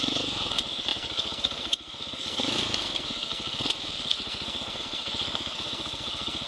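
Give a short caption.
Husqvarna 501 Enduro's single-cylinder four-stroke engine revving up and down as the dirt bike climbs and descends a rocky trail. Short knocks and clatter from the bike over the rocks come through now and then.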